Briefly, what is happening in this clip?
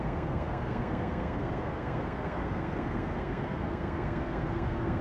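Steady roar of jet airliner engines.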